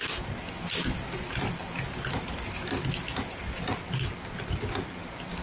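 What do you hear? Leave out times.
Fast continuous typing on a Logitech K780 wireless keyboard's round keys: a quiet, rapid, uneven patter of key clicks.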